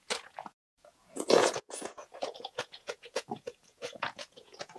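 Close-miked eating sounds: a loud slurp of ramen noodles and broth from a spoonful of budae-jjigae about one and a half seconds in, then steady chewing with many short clicks.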